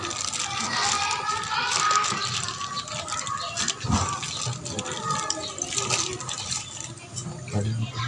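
Hands squeezing and crumbling soft boiled cassava in water in a plastic dipper: quiet squelching and dripping of liquid, with a brief click about four seconds in.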